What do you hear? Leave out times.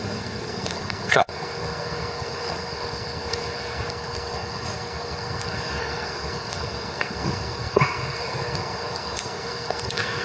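Steady high chirring of night insects.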